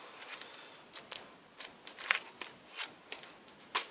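A shrink-wrapped vinyl LP sleeve being handled and put down: a scattering of short plastic crinkles and taps.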